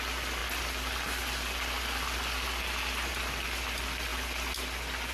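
Chicken thighs shallow-frying in hot oil in a cast-iron skillet, a steady sizzle, with one sharp click a little under four and a half seconds in.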